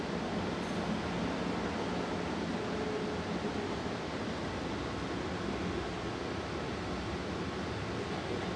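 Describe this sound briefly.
MBTA Green Line light-rail car running along the track, heard from inside the car: a steady rumble and rush of wheels on rail.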